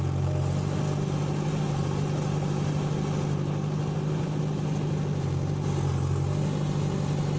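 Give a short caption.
JCB backhoe loader's diesel engine running steadily, its pitch shifting a couple of times.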